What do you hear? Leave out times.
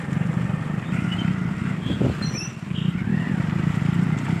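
Motorcycle engine running steadily, with indistinct voices over it.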